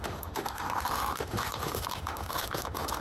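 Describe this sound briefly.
Thin clear plastic packaging crinkling and crackling as it is pulled apart and torn open by hand: a dense, irregular run of sharp crackles.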